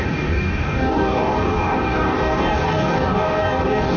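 Freight train tank cars rolling through a grade crossing with a steady low rumble. A train horn sounds from about a second in and holds for about three seconds.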